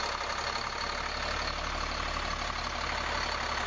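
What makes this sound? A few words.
truck engine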